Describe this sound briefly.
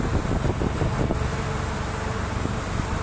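Heavy diesel trucks running at steady road speed: a continuous low engine drone with tyre and road noise.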